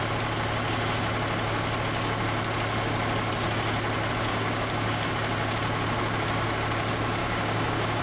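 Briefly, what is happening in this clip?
John Deere 1030's three-cylinder diesel engine running steadily while the tractor moves along towing a baler.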